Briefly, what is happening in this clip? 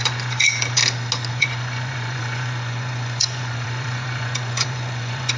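Electric on-off valve actuator's motor running with a steady low hum as it drives the ball valve toward the closed position.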